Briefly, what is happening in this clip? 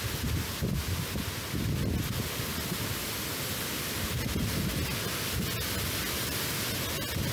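Tropical cyclone wind rushing through trees and buffeting the microphone.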